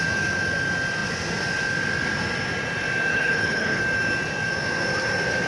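Seafood washing machine running: a steady rush of water from its spray bars and churning wash tank, with a constant high whine from the machine over it.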